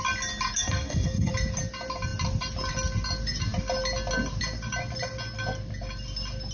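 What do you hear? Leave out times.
Herd of water buffalo on the move over dry, stony ground, with livestock bells clinking irregularly over a low rumble.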